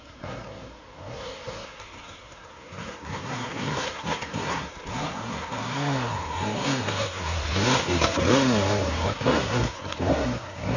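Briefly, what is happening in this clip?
Enduro dirt bikes ridden past one after another, engines revving up and down with the throttle.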